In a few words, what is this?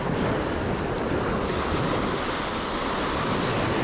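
ocean waves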